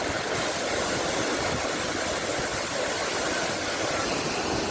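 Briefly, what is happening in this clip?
Steady roar of Athirappilly Falls, a large waterfall close by.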